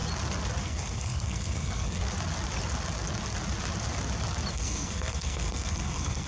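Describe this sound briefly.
Light rain.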